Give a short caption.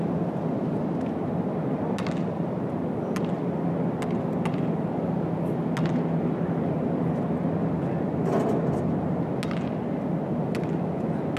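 Basketball bouncing on an outdoor court.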